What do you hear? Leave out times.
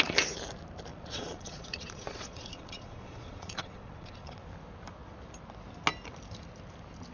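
Eating by hand from a thali: quiet chewing and mouth sounds, with scattered sharp clicks and light clinks of metal on steel dishes.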